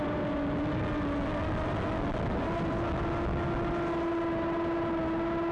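Mini quadcopter's small electric motors and propellers whining loudly, heard close up through the onboard camera's microphone. The pitch steps up slightly about two seconds in.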